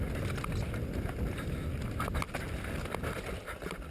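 Mountain bike descending a rough dirt trail: a steady rumble of tyres and bike over the ground, with the frame and parts rattling and several sharp clacks as it hits bumps.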